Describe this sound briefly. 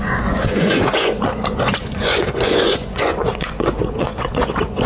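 Close-miked eating of spicy braised beef bone marrow.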